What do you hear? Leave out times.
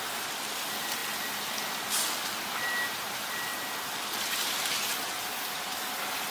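Aerosol spray-paint can hissing in short bursts as paint is sprayed onto a wall, over a faint steady hiss.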